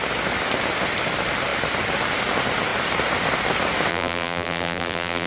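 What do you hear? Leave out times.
Steady, hard rain falling on a fabric RV awning overhead and the wet ground around it: an even hiss with small scattered drop ticks.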